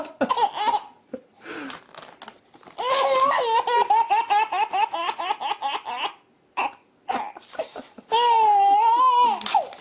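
A baby laughing hysterically in three long bouts of rapid belly laughs, set off by the sound of paper being torn.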